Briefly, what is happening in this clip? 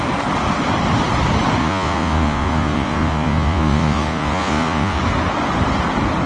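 Sea waves breaking and washing over a rocky shore of black volcanic rock, a continuous rush of surf, with wind buffeting the microphone as an uneven low rumble.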